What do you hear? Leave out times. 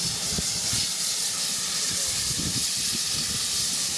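GWR 56xx 0-6-2 tank engine No. 5643 running slowly into the station, with a low rumble and irregular knocks from its wheels and motion.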